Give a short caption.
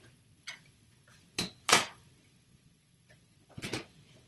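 Handling noise close to the microphone.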